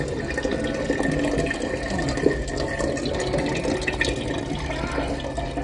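Water trickling and splashing from a metal frog fountain statue, poured from its watering can into a metal pail below; it fades a little near the end.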